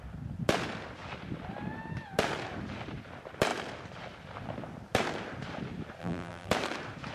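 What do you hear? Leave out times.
Aerial fireworks going off.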